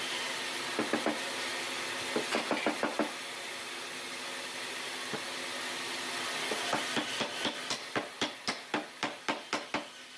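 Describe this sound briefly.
Wooden mallet knocking glued wooden joints of a table base together, in short runs of quick strikes.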